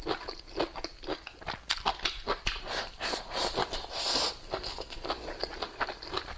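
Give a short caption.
Close-miked chewing and biting of braised pork belly with preserved mustard greens and rice, with a dense run of small wet mouth clicks.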